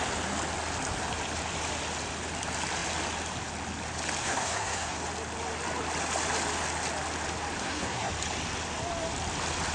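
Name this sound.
sea waves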